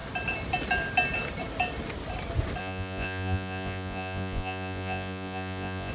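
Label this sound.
livestock bell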